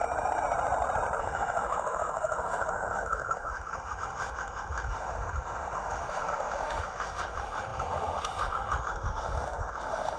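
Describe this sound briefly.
WPL C24 RC crawler truck driving.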